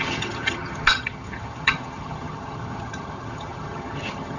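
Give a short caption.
Wooden spoon stirring melted cheese and corn in a ceramic bowl, with repeated sharp knocks of the spoon against the bowl.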